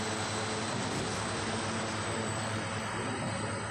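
Automatic saree rolling machine running with a steady mechanical hum.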